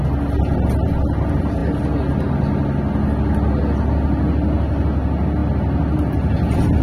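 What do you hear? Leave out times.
Cabin noise of a GolAZ AKA-5225 city bus under way: a steady drone of diesel engine and road noise, with the engine note shifting up and down a few times as the bus changes speed.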